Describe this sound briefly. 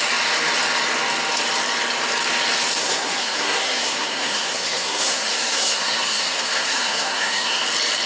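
A John Deere 4840 tractor's diesel engine and the pull-type forage harvester it drives, chopping corn, heard as a steady drone at a distance that slowly fades as they move away.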